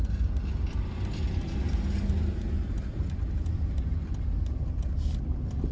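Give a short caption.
Steady low rumble of a car's engine and tyres on tarmac, heard from inside the moving car.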